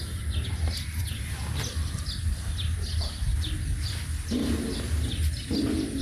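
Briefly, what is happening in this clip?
Birds chirping in the background, short high chirps repeating throughout.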